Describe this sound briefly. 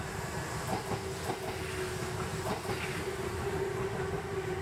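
A Kintetsu 2050 series semi-express electric train passing through the station without stopping, its wheels clattering over the rail joints.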